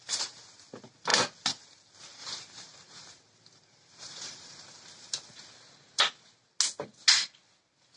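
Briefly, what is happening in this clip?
Orange-tree leaves and branches rustling, with scattered sharp snaps and knocks as oranges are picked by hand.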